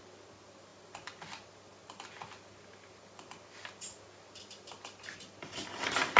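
Scattered light taps and clicks of fingers working a smartphone and its desk surface, getting busier near the end.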